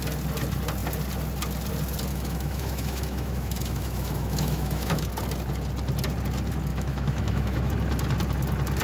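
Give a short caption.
Kioti DK45SE tractor's diesel engine running steadily under load while the rear-mounted bush hog rotary cutter shreds brush, a dense rushing hash over the engine's low hum. Occasional sharp cracks stand out.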